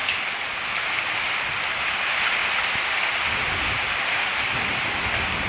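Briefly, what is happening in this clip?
Heavy rain pouring steadily, with gusts of wind that rise and fall in a low rumble.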